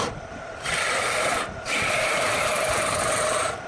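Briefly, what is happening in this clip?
Wood lathe turning: a hand-held gouge cutting into a spinning wood blank, a steady rasping scrape with a ringing tone in it, in repeated passes broken by brief gaps as the tool comes off the wood.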